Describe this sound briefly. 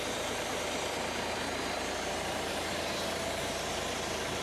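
Cummins NHC-250 855 inline-six diesel of a 5-ton military 6x6 dump truck running as the truck rolls slowly out past on its big tyres.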